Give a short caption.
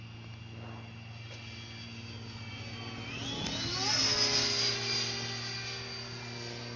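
Electric ducted-fan RC jet (CARF Spark with a StumaX 110 fan) flying past.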